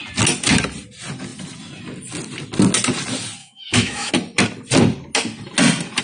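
A run of about ten irregular knocks and thuds on the carpeted marine-plywood deck and hatches of a small homemade boat, with a light rustle of handling between them.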